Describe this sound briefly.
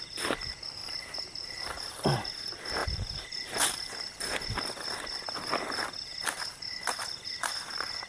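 Night insects chirring steadily in a continuous, finely pulsing high-pitched chorus, while nylon tent fabric and camping gear rustle and leaf litter crunches underfoot as a dome tent is handled.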